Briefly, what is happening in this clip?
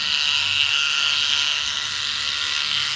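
Small electric pet trimmer buzzing steadily as it trims the fur on a Ragdoll cat's paw, its tone changing now and then as it works.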